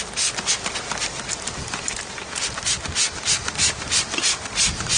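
Hand trigger spray bottle misting 50-50 sugar water onto package bees: a long run of quick hissing sprays, about three a second.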